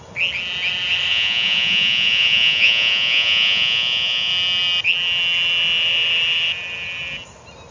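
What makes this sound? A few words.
cicada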